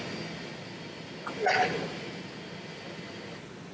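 Steady low room hum, broken once about one and a half seconds in by a short click and a brief breathy mouth sound from the presenter.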